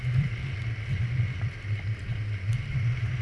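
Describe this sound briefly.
Snowmobile engine running while riding, with wind rushing over the camera microphone.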